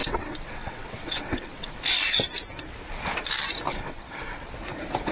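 Light scattered clicks and scrapes from a climber's via ferrata lanyard and metal carabiners, and from hands on limestone, with a couple of short hisses.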